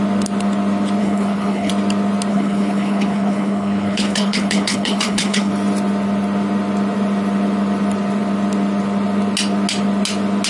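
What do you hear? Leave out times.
Small sharp clicks and taps of plastic and metal as the carbon-brush end cap of a 775 DC motor is fitted and pressed onto the motor can.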